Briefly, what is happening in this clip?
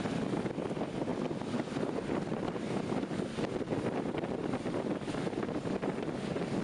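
Airbus A380's four Engine Alliance GP7200 turbofans running at taxi power as the airliner rolls past, a steady rushing jet noise with no change in pitch.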